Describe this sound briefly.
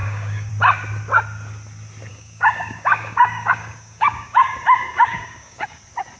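Small dog barking repeatedly at a deer.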